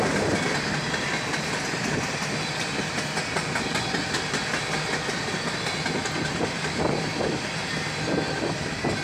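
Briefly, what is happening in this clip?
Aluminium coal gondolas of a coal train rolling past on the rails: a steady rumble of steel wheels with clickety-clack over the rail joints.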